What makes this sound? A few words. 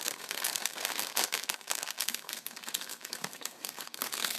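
plastic bag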